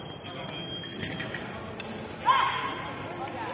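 Low background noise of a large sports hall, with one drawn-out call from a voice across the hall about two and a half seconds in.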